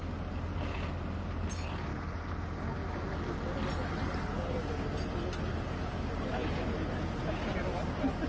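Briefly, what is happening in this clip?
A tractor engine idling steadily with a low hum, with people talking quietly in the background.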